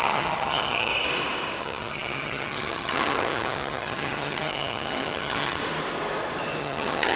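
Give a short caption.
Squash rally.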